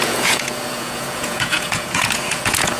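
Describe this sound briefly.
A string of light, irregular knocks and clicks from handling the unit and the camera, over a faint steady hum.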